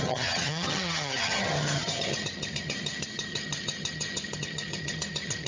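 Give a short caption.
Farmertec/Huztl 372-clone two-stroke chainsaw cutting wood.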